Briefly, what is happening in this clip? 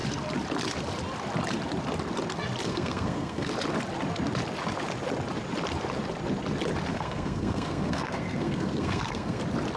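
Small boat under way across a lake: a steady low rumble, with water splashing and slapping against the hull in frequent irregular knocks.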